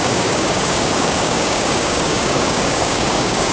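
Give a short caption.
Steady, even rushing of water, like a stream or heavy rain, with no breaks.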